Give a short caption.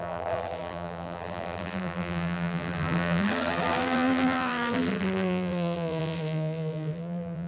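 Rally cars at speed on a loose gravel stage, engines revving hard, their pitch dropping and climbing repeatedly through gear changes and lifts as the cars pass one after another.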